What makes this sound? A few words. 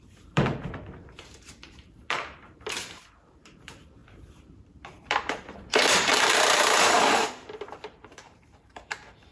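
power driver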